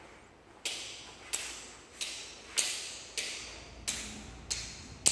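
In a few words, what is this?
switch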